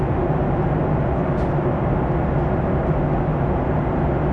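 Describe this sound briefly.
Steady cabin noise aboard a Boeing 737 MAX 9 airliner: a constant rush of air and engine noise over a low hum.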